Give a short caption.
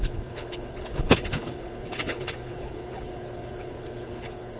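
Handheld angle grinder running loud against a small metal part.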